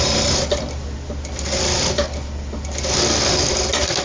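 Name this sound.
sewing machine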